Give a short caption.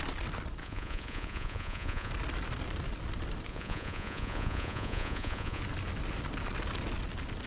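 Wind buffeting an action camera's microphone as a mountain bike goes fast, mixed with its tyres rolling over dirt and gravel.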